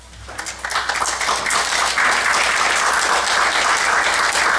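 Audience applauding: many people clapping, starting softly about half a second in, building to a dense, steady clapping, and beginning to thin out near the end.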